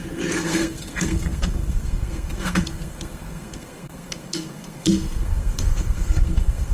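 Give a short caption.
Hands handling a metal-framed LCD module and plugging small cable connectors into it: scattered light clicks and rustling.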